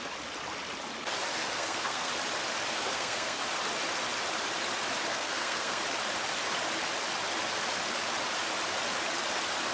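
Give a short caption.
Shallow mountain stream babbling over stones.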